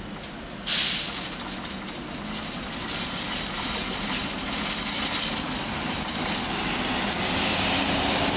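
SNCF BB 7400 electric locomotive hauling a passenger train as it approaches and passes close, its rumble and wheel noise growing steadily louder, with a sudden jump in noise about a second in. A hum rises in pitch over the last few seconds.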